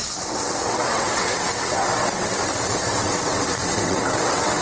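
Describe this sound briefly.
Bathtub hand-held shower running, a steady hiss of spraying water.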